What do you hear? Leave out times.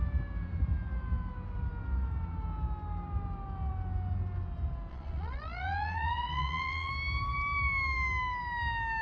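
Fire engine's mechanical Federal Q siren, spun up several times.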